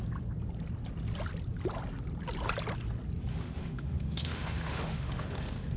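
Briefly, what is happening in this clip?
Boots crunching and scraping over wet stones, brick rubble and broken glass set in mud, in irregular steps. A steady low rumble runs underneath.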